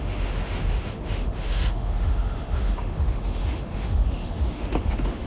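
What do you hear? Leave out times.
Hands handling fishing line and a spinning rod and reel.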